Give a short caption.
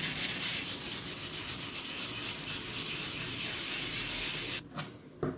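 Hand sanding a flat black clock plate: fast back-and-forth strokes of abrasive over its surface, a continuous scratchy hiss.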